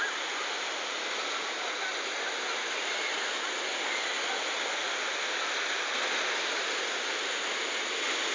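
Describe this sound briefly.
Sea surf breaking and washing up a pebble shore.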